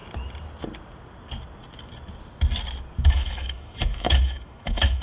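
Sharpened shovel digging into clay soil: after a quiet start, a run of thumps and scrapes about halfway in as the blade bites in and pries dirt loose.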